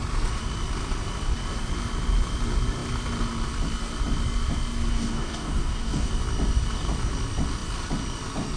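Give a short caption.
A steady low rumble.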